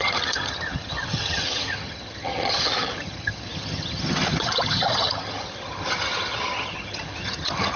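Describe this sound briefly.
Fishing tackle handled while a small bass is unhooked and the rod is cast again.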